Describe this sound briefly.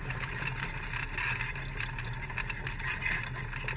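An off-road vehicle's engine running steadily at low speed over a rough trail, with frequent short knocks and rattles from the bumps and rocks.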